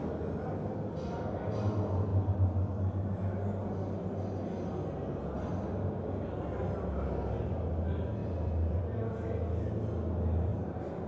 Porto, R. de Passos Manuel - Coliseu do Porto, stairway
Coliseu do Porto, stairway, 3rd etage, floor and part of the walls are covered with carpet, dampened sound of a dinner going on above